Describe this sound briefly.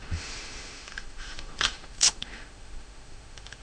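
Computer mouse clicks.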